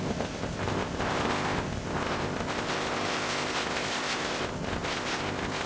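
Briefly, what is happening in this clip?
Wind buffeting the camera microphone, a loud, constant roar that overloads the recording, over cars passing on the street close by.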